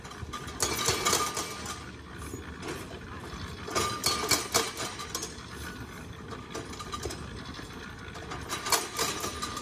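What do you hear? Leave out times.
Hydraulic breaker on a SANY excavator hammering rock, in several short bursts of rapid blows, over the steady running of the excavator's engine.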